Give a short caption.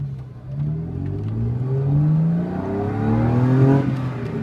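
BMW M50NV straight-six, fitted with a lightweight flywheel, heard from inside the cabin as it revs up through the gears.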